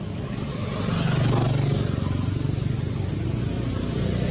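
A motor vehicle engine running steadily, growing louder about a second in.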